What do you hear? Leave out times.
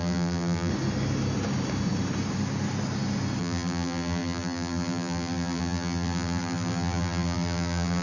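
Meccano model crawler tractor running under its own motor, a steady mechanical hum of motor and gearing.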